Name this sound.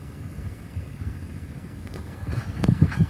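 wind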